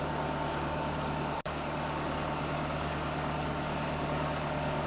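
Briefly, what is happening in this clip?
Tubewell pump running steadily with a constant low engine-like hum, under the rush of water pouring into and spilling from its concrete tank.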